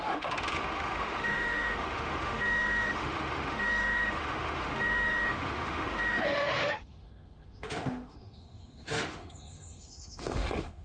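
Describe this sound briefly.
Rapid clicking.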